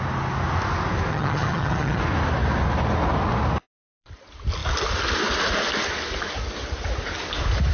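Steady outdoor background noise with a low hum, cut to silence for under a second about four seconds in, then a second stretch of noise with low rumbles building near the end.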